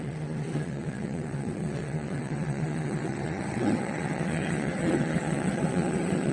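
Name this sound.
train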